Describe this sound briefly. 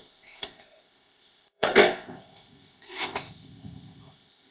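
A spatula stirring and scraping dry dals, coriander seeds and dried chillies as they roast in a non-stick frying pan, the seeds rattling against the pan.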